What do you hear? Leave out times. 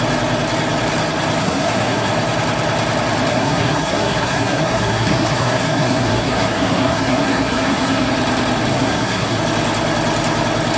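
Multi-needle embroidery machine running steadily while it sews a placement stitch outline onto tearaway stabilizer.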